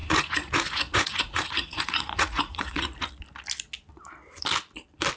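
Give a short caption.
Close-miked wet chewing of spicy braised chicken and broth-soaked glass noodles, a dense run of quick smacking clicks.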